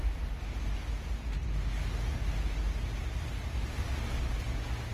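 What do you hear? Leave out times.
Steady low rumble and rushing noise of a double-decker bus travelling on the road.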